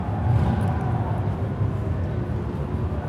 Porto, Calcada Serra - stray cat
city ambience on one of the streets of south Porto. cheering cry of visiting soccer fans reverberate among the houses. tram rattles on a bridge above. a cat comes along, demands to be pet.
Vila Nova de Gaia, Portugal, October 2013